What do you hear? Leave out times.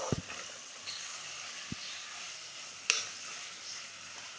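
Marinated chicken sizzling in oil with onion-tomato masala while a spoon stirs it, scraping and clinking against the pot.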